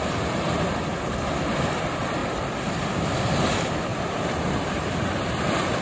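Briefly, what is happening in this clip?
Steady rushing and churning of a steaming hot spring, with wind buffeting the microphone.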